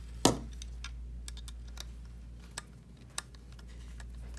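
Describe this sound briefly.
Small scattered clicks and ticks of a Phillips screwdriver working screws out of a plastic ROV thruster housing.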